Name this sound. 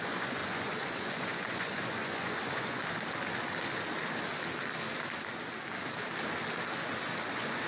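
rain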